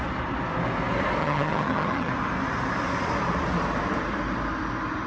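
Steady road traffic noise from passing cars, swelling slightly about one and a half seconds in.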